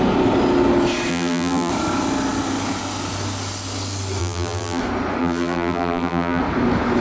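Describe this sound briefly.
Electric metro train of the CBTU Belo Horizonte line passing close by on a curve, its wheels running on the rails with several steady whining tones that drift up and down in pitch.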